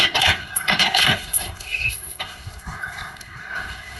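Cast-iron hand pump worked by its handle: a few sharp metallic clanks and squeaks in the first second and a half. After that, softer water splashing from the spout onto concrete.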